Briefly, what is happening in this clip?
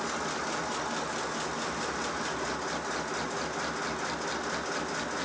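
5-inch gauge GWR pannier tank model locomotive running steadily on compressed air, its cylinders exhausting in a fast, even beat and its wheels spinning on the rollers of a rolling road. One end is lifted off the rollers, and the engine runs more freely and sounds better. The owner puts the drag with full weight on the wheels down to suspension that is too soft, leaving the engine sitting too low on its axles.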